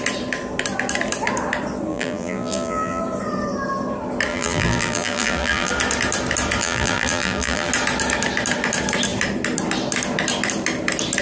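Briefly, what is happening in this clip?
Thin metal stirring rod clinking rapidly against the inside of a beaker as liquid is stirred briskly.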